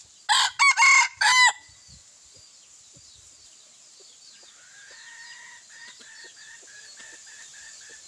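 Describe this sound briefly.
Red junglefowl decoy roosters crowing.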